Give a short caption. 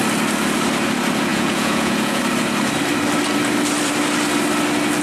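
Boat engine running.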